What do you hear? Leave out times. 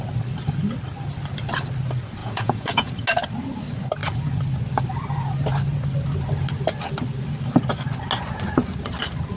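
Hands tossing small anchovies through flour in a stainless steel mixing bowl, with scattered light clicks and taps of fish, fingers and bowl rim against the metal.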